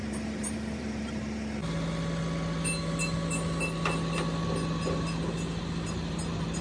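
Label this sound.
motor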